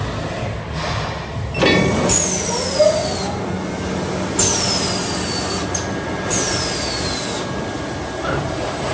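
A band saw toilet paper log cutting machine starts up about two seconds in with a knock and a rising motor whine. It then runs with a steady hum, and a falling high-pitched whine repeats every couple of seconds as it cycles.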